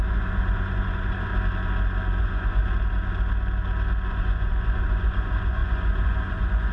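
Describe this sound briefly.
CH7 Kompress ultralight helicopter running steadily in low-level flight: a constant engine and rotor drone, heard up close from a camera on the landing skid.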